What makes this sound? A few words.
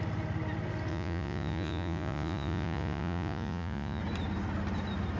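vehicle engine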